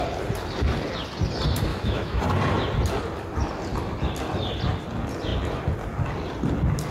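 Soft, irregular hoofbeats of a horse walking on a soft sand arena surface, with one louder, brief noise about two and a half seconds in.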